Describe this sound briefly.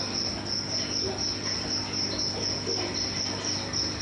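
Insect chirping, cricket-like.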